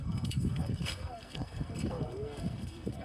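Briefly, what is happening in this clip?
People talking in the background, with a few scattered sharp clicks.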